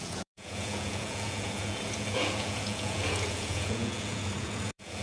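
Multigrain lentil vadas deep-frying in hot oil in a kadai: a steady bubbling sizzle with a low hum under it, cut off briefly twice, about half a second in and near the end.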